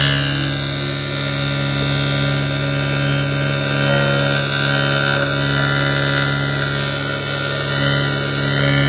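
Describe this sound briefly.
TIG welding arc burning on a Mitsubishi Pajero cylinder head, a steady buzz with hiss, as the torch is run around the edges of a hole to show up any cracks running into the head.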